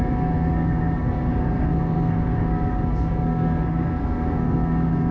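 Airliner cabin noise from a seat beside the wing of an Airbus A321-211 climbing after takeoff: the CFM56 turbofan engines and airflow make a steady drone, with several constant tones over a low rumble and hiss.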